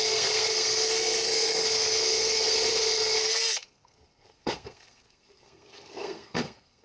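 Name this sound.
cordless drill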